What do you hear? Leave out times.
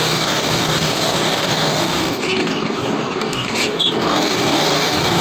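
Sewing machine stitching hand-guided free-motion embroidery, running continuously at high speed with a steady mechanical drone.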